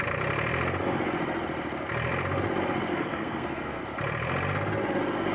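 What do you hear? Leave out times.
Ursus 3512 tractor's three-cylinder diesel engine running steadily.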